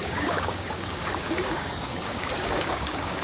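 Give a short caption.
Shallow water sloshing and trickling as people wade through it, pushing an inflatable kayak along.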